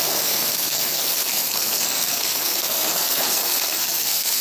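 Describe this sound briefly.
Water spinach sizzling in hot oil in a steel wok as it is stir-fried with a wooden spatula, a steady hiss.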